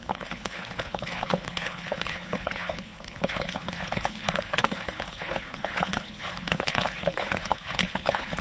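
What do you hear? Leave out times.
Popcorn kernels popping in hot oil in a large stainless kettle corn kettle.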